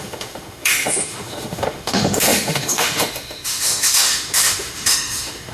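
Fencers' sneakers squeaking and thudding on the fencing strip as they move, with sharp clacks every second or so.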